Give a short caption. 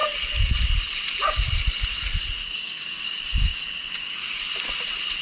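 Low thumps and knocks on a boat while a fish, taken for a gar, is played on rod and reel, with several short whining calls.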